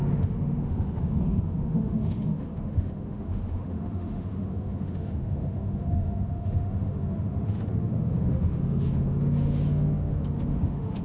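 Ford Mustang GT's 5.0-litre Coyote V8 pulling at low revs in first gear, heard from inside the cabin: a steady low engine note that swells a couple of times. There are a few faint light clicks, which the owner takes for the fuel injectors firing, and no BBQ tick; he credits a Ceratec treatment for the cure but is not yet sure of it.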